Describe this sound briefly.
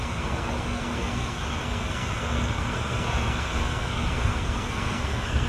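Wind buffeting the microphone: a steady low rumble with an even hiss above it and a faint steady hum underneath.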